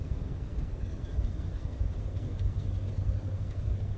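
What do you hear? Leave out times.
Steady low rumble of road traffic, with faint scattered ticks above it.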